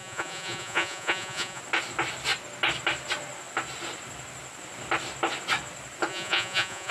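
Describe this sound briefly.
Writing by hand: irregular short scratchy strokes and taps, some quick clusters, with pauses between them.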